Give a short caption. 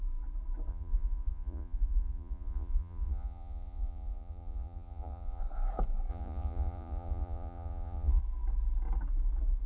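Jeep driving through a dirt off-road course: a steady, loud low rumble of engine and tyres.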